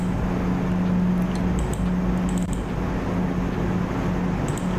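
Steady background hum with a hiss of room noise, and a few faint clicks about two seconds in and again near the end.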